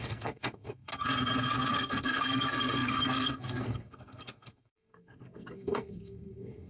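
Small round needle file rasping on a steel knife blank clamped in a bench vise, a dense scrape with a ringing note for about two and a half seconds before it stops. A single sharp knock about five and a half seconds in.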